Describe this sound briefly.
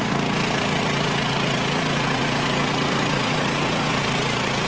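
Engine of a MechMaxx portable band sawmill running steadily at speed.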